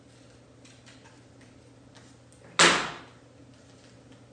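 Paper collage pieces being handled on a tabletop: quiet faint rustles, then one sudden loud noise about three seconds in that fades within half a second.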